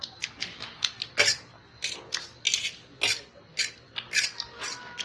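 Close-miked eating: chewing and mouth smacks on spicy noodles and chicken, with forks clicking and scraping on steel plates, making a rapid, irregular run of sharp clicks.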